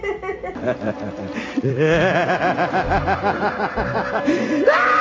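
A person laughing in a long run of quick, rhythmic chuckles, about five a second, that stops shortly before a held, higher-pitched vocal sound near the end.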